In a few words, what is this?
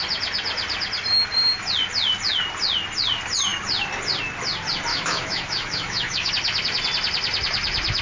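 rooster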